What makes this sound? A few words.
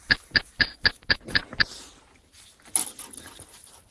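fishing reel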